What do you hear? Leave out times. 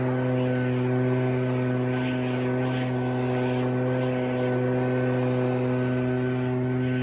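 Two-stroke gas leaf blower running at a steady throttle: an even engine drone with a rush of air over it.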